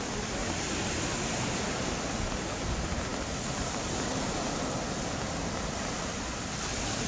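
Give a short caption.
Waves breaking on a sandy beach.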